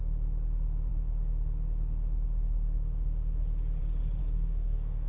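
Steady low rumble inside a car's cabin as the car idles and creeps along slowly.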